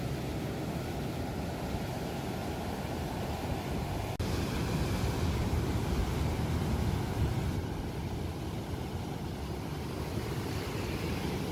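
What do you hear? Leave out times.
Sea surf breaking and washing onto a sandy beach in a steady roar, with wind buffeting the microphone.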